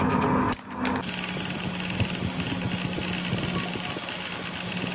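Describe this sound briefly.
A bench buffing wheel running steadily with a hum while a steel truck kingpin is held against it to polish the shaft.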